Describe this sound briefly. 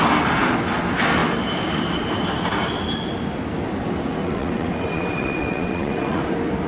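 Kintetsu 2430-series electric train pulling into the platform.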